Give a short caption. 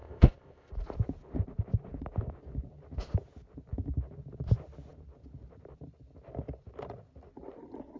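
Slime being squeezed and pressed between fingers close to the microphone, making irregular clicks and pops over low thuds.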